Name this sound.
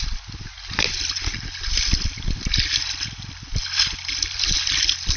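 water splashing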